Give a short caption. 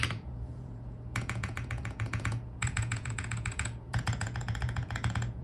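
Typing on a Neo65 65% mechanical keyboard with lubed Rebult Penyu switches, ABS keycaps and foam-dampened plate and case.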